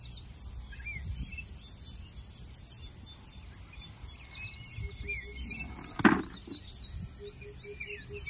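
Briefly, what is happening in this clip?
Small birds chirping over a low outdoor rumble.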